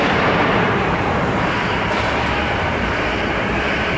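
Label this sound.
machinery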